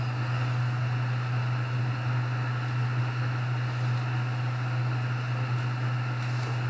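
Steady low hum with an even hiss: constant background noise with no distinct events.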